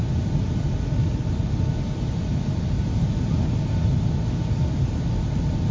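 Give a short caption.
Jet airliner cabin noise on landing approach, heard from inside the cabin: a steady low rumble of the turbofan engines and airflow, with a faint steady hum in the upper range.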